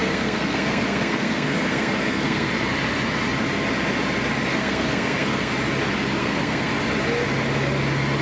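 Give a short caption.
Light aircraft's piston engine and propeller running steadily.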